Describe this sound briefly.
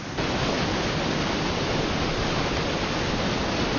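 Swollen forest stream rushing and churning over rocks in whitewater rapids: a loud, steady rush of water.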